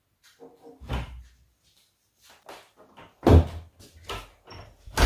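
A door being handled: a string of knocks and thuds, the loudest about three seconds in and another strong one just before the sound cuts off abruptly.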